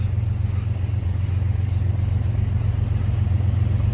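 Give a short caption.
BNSF grain train rolling past: steady wheel-on-rail rumble of covered hopper cars under the low, steady drone of a diesel locomotive engine.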